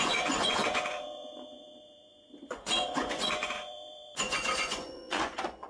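Three bursts of bright bell-like jingling, each leaving several tones that ring on and slowly fade, the last ending just before silence.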